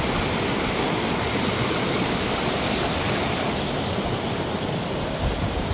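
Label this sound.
creek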